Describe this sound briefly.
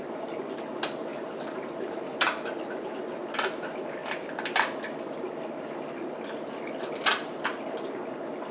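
King crab leg shell being snipped and cracked with kitchen scissors: a string of sharp snaps and cracks at irregular intervals, over a steady background hum and hiss.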